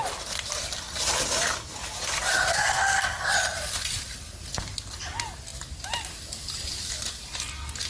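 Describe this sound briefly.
A foil-lined plastic packet of dry instant noodles crinkling and rustling in a monkey's hands, with crunching as the dry noodles are bitten, in irregular bursts.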